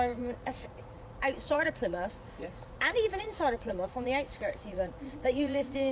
Walk Three: Living in Efford